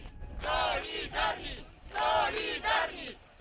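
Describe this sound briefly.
Protest crowd chanting a slogan in unison.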